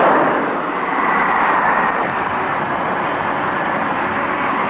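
Jet engine roar from a carrier jet, loudest at the start and easing within the first second into a steady roar with a faint high whine.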